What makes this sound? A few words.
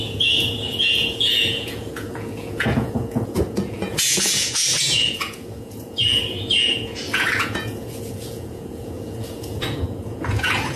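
whisk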